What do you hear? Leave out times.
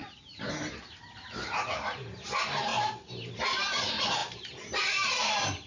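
Piglets squealing in repeated bouts.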